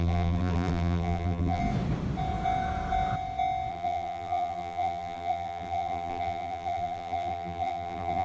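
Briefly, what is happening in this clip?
A Japanese level-crossing warning bell rings steadily as a Sotetsu Line electric train runs over the crossing.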